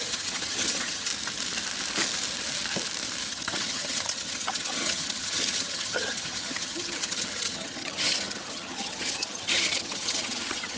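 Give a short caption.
Open wood fire crackling under whole tandoori chickens roasting on a spit, with the fat sizzling: a steady hiss full of frequent sharp pops.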